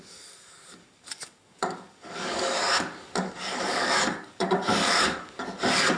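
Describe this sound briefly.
Veritas flat bottom spokeshave taking shavings from a walnut practice piece, held skewed to the cut.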